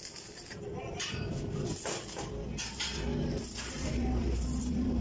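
Short metallic clinks and taps, several times about a second apart, from work on a steel tube chair frame.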